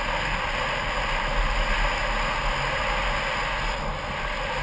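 Steady rush of wind over a GoPro Hero's microphone mixed with rolling tyre noise, from a mountain bike riding fast down a dirt forest trail.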